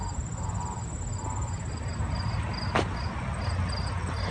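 Summer insects calling: a steady high-pitched trill with a second insect's short chirp repeating about twice a second, over a low steady rumble. A single sharp click about three seconds in.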